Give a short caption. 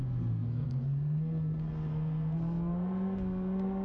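Car engine heard from inside the cabin under hard driving: the revs climb through the gears with a quick drop at each shift and fall away as the car slows.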